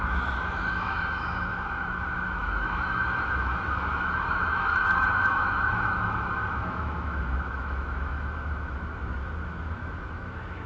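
Residential room tone: a steady low hum and rumble under a band of noise that swells to a peak about halfway through and then slowly eases off, with a few faint ticks near the peak.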